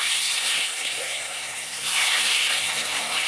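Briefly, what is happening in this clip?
Potato slices deep-frying in hot oil in a steel wok.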